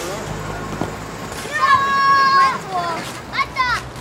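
Children shouting and calling out while playing, with a long high-pitched shout about two seconds in and two short ones near the end.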